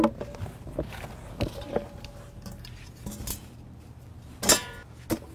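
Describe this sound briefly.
Scattered rustles, knocks and light clatters of clutter being pulled out of a minivan and dropped into plastic laundry baskets.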